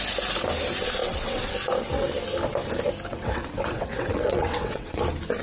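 A spoon stirring in a cooking pan, with irregular scrapes and knocks against the pan, as blended curd is worked into the hot liquid a little at a time. A hiss from the hot pan fades away in the first second or so.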